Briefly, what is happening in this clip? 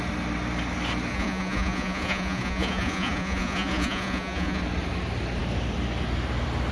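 The 25 hp Kubota Tier 4 diesel of a Stag SE26-Z mini excavator runs steadily while the boom and bucket are worked, with a few faint clinks.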